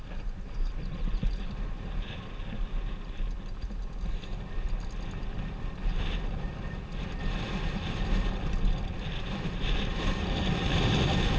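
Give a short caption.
Wind rushing over the camera microphone on a fast mountain bike descent, with the tyres rolling over loose dirt and frequent clicks and knocks of the bike rattling over bumps.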